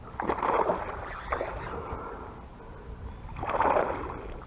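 A hooked yellow peacock bass thrashing and splashing at the water's surface beside a kayak, loudest about four seconds in, with shorter, quieter splashes earlier.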